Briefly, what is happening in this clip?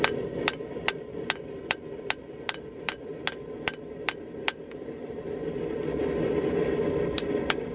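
Ball-peen hammer striking a red-hot railroad spike on a section of railroad rail used as an anvil, hand forging.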